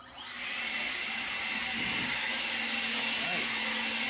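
EGO 56V cordless electric leaf blower spinning up about a quarter second in with a rising whine, then running steadily at its middle speed setting with a whirring rush of air and a steady high tone. A short, loud burst of air noise comes near the end.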